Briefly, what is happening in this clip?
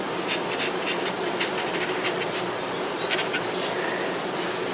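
Tombow water-soluble brush marker stroking on paper: faint, short scratchy strokes now and then, over a steady low room hum.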